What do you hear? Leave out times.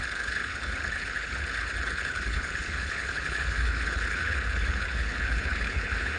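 Go-kart engine running at racing revs, its pitch rising and falling with the throttle, under heavy wind buffeting on the microphone.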